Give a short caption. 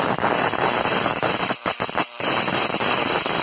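High-voltage arcing from a neon sign transformer, crackling in loud bursts.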